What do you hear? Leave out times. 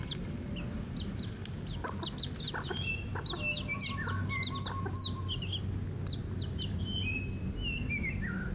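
Young chickens peeping: many short, high, downward-sliding peeps, scattered throughout and sometimes coming in quick runs.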